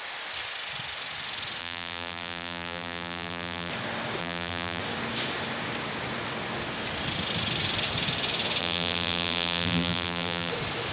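Outdoor summer ambience with a steady hiss. A high-pitched insect buzz swells about seven seconds in and fades near the end, with one small click around five seconds in.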